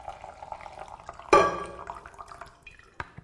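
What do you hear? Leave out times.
Dark cochineal dye liquid is poured from a jar into a glass measuring jug, splashing and trickling in several spells with quiet gaps between them. A few sharp knocks stand out.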